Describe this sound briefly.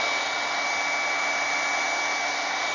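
Hair dryer drying wet acrylic paint: it switches on and spins up, runs with a steady whine for almost the whole half-minute.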